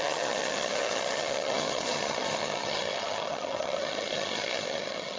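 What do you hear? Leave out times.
Jet engine noise from a Boeing 737-900ER's twin CFM56-7B turbofans as the airliner moves along the runway past the listener.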